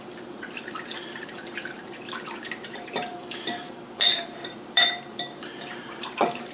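Yeast being stirred into warm water in a glass bowl: faint liquid swishing, then from about three seconds in several ringing clinks of the utensil against the glass, the loudest just after four seconds.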